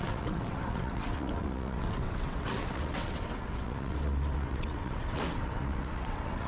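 Steady low rumble of street traffic, with a few sharp clicks or knocks close by, the loudest about two and a half seconds in.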